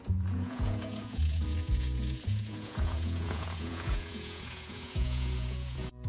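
Frozen diced onions sizzling as they land in melted butter and chicken drippings in a hot enamelled cast-iron Dutch oven, then stirred with a wooden spoon. The sizzle builds about a second in and cuts off suddenly near the end.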